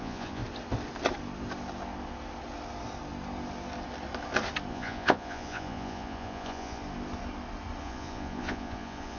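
A bread knife and loaf knocking against a plastic cutting board as the loaf is cut and the knife is put down: a few sharp knocks, the loudest a little past halfway. Under them runs a steady mechanical hum.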